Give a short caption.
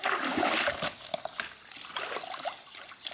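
Shallow muddy pond water splashing and sloshing in irregular bursts as a person wades through it and plunges their hands in, groping for fish.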